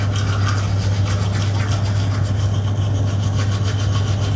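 Toothbrush scrubbing teeth with quick, even back-and-forth strokes, over a steady low hum.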